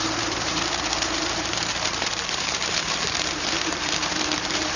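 Brothers Pyrotechnics Leaping Lizards battery of fountains gushing sparks: a steady hiss thick with rapid crackling, building as the fountain takes hold at the start.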